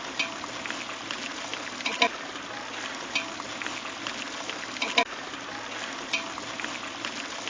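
Tomato and chilli masala bubbling and sizzling in a large metal pot over a wood fire, a steady hiss. A long-handled ladle stirring it knocks against the pot every second or two.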